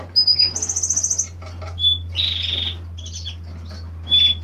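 Caged finches chirping and twittering in short high calls, with a fast trill about a second in and more chirps through to the end, over a steady low hum.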